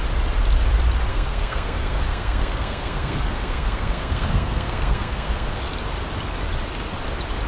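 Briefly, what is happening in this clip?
Steady rain, an even hiss with low rumbles swelling now and then.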